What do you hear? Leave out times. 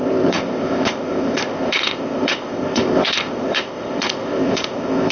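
Hand hammer striking red-hot steel on an anvil.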